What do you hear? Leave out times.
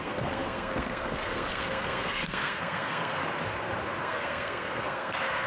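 Ice hockey play: skate blades scraping and carving the ice in a steady hiss, with several sharp clacks of sticks and puck.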